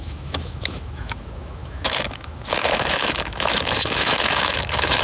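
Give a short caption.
Plastic bag crinkling and rustling as a plastic-wrapped coffee pot is worked out of a storage bin.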